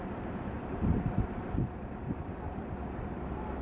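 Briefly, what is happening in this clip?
Road traffic passing with wind rumbling on the microphone.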